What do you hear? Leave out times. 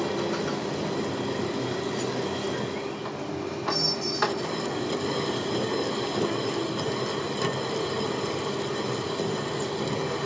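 Metal lathe running steadily while a single-point tool cuts a screw thread into a steel truck axle shaft, the drive humming under the hiss and whine of the cut.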